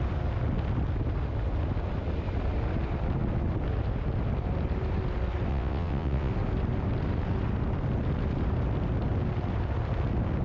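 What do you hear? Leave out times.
Can-Am side-by-side's engine running under way on a rough dirt track, heard onboard under a dense rushing rumble.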